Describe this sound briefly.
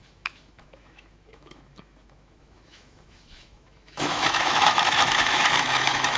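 Countertop electric blender blending pineapple, milk and ice into a shake. After a few faint clicks of handling.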